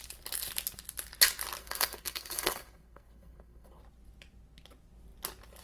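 Foil wrapper of a 2019 Donruss football card pack crinkling and tearing as it is ripped open, for about two and a half seconds. Then come a few light rustles and ticks as the cards are handled.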